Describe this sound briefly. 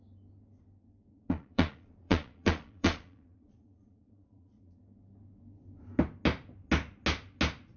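Claw hammer driving nails into a pine board by hand.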